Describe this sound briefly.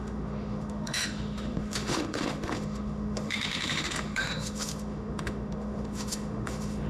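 Kitchen utensils and containers clinking, clicking and knocking in short separate strikes.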